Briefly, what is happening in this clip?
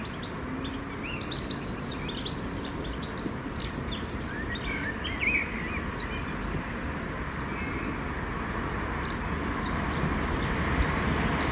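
Songbirds singing in repeated bursts of high chirps and trills over a steady low background hum.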